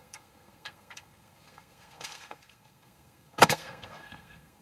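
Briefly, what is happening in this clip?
Hand work on cedar shingle siding: scattered light clicks and taps from handling wood shingles and tools.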